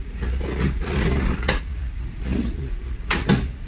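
Scissors cutting the packing tape on a cardboard box, with cardboard rustling and several sharp clicks, two close together near the end.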